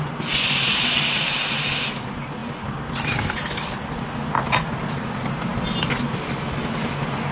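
Water poured from a pan into a stainless steel pot of shredded zucchini and carrots, splashing in two spells. Two sharp knocks about four and a half seconds in.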